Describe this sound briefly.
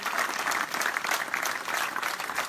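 A crowd applauding, with dense, steady clapping.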